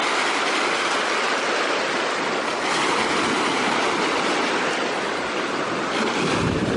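Small sea waves washing over a shallow rocky, weedy shore around the feet: a steady hiss of moving water that swells about every three seconds, with a low rumble near the end.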